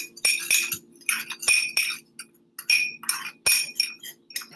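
Metal spoon stirring a dry spice mix in a small ceramic ramekin, clinking against the bowl in a string of irregular light clinks. A faint steady hum runs underneath.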